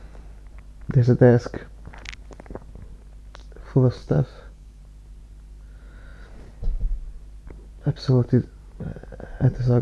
Hatfield Street
Listen to this, while you are walking to somewhere nice.
United Kingdom, European Union, 16 May 2010